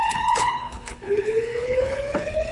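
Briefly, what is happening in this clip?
Fire alarm voice-evacuation speakers on a Notifier NFS2-3030 system with DVC sounding the slow whoop evacuation tone.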